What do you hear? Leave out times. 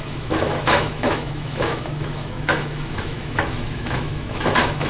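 Wooden spatula scraping and knocking against a non-stick pan while stirring peanuts into thick jaggery syrup cooked to the hard-ball stage.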